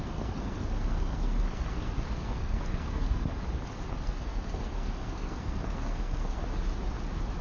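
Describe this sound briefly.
Heavy downpour falling steadily, a dense even hiss of rain.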